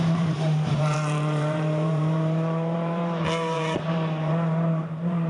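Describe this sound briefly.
Renault Clio hillclimb car's four-cylinder petrol engine at full throttle, loud and close.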